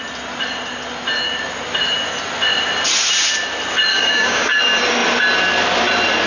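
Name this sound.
train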